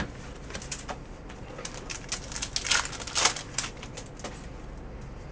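Foil wrapper of a hockey card pack crinkling and tearing as it is ripped open by hand, in short irregular crackles that are loudest about two and a half to three and a half seconds in.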